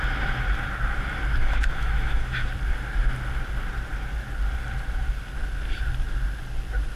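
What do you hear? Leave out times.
Skis running through soft snow with a steady hiss, under a low wind rumble on the microphone.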